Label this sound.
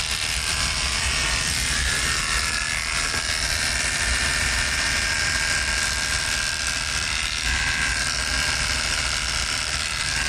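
hair clippers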